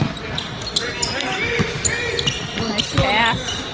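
Irregular low thumps and knocks, several a second, with people's voices in the background.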